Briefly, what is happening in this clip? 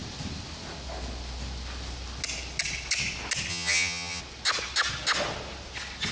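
A loose horse moving about a sand arena.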